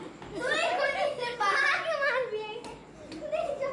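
Children's voices: excited, high-pitched calling and shouting without clear words, in several bursts.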